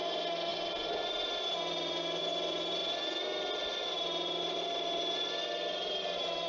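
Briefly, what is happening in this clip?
12-volt electric winch on a Harbor Freight truck crane running under load, hoisting a heavy log.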